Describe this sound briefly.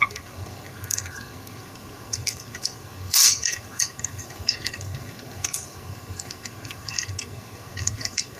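Small plastic toy-train parts and a screwdriver being handled on a tabletop: scattered light clicks and taps.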